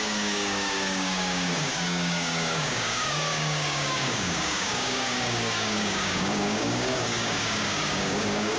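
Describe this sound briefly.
Rotrex-supercharged Suzuki Hayabusa 1400 cc inline-four running on a roller dyno.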